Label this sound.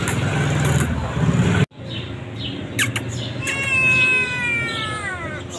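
kitten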